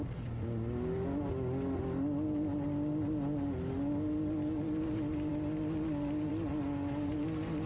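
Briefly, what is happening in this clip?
A rally car's engine revving hard as it passes close by, its note rising and falling.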